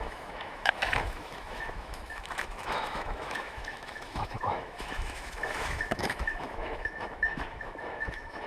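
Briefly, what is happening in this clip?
Footsteps through dry leaf litter and branches brushing against clothing as someone pushes through dense scrub.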